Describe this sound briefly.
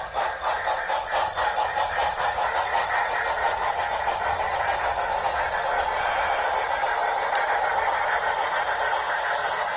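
Several HO-scale model steam locomotives running together, their DCC sound decoders playing steam chuffing through small onboard speakers over the clicking and rattle of wheels on sectional track.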